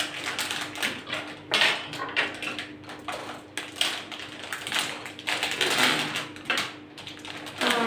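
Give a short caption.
Plastic packaging crinkling and crackling in irregular bursts, with small taps, as frozen puff pastry sheets are unwrapped and peeled apart. A steady low hum runs underneath.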